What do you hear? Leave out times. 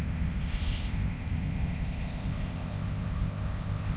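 Freight train running, with a steady low diesel drone and rumble.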